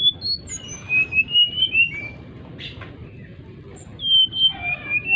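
Brown-chested jungle flycatcher singing two phrases of clear, flute-like whistled notes that step up and down in pitch, the first starting just after the beginning and the second about three and a half seconds in, with a short rasping note between them.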